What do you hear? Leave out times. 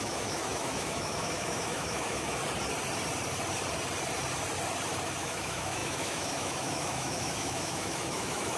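A Willys drag car's engine running loud as hell at a steady idle.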